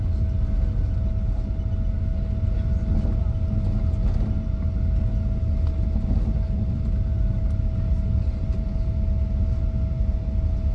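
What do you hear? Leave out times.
Boeing 777-200ER cabin noise during the landing rollout: a loud, steady roar of engines and airflow heard from inside the cabin, with a steady whine above it.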